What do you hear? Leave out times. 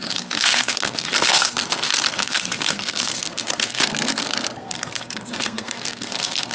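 Foil-and-plastic trading card wrapper being torn open and crinkled by hand.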